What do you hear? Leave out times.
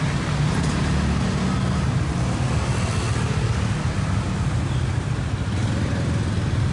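Steady low outdoor background rumble, with no clear animal calls.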